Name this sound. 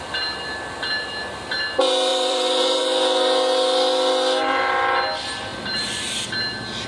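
train horn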